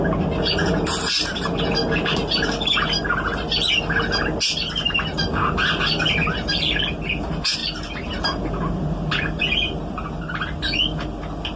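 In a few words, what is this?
canary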